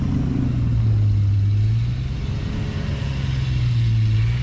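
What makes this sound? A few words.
car engine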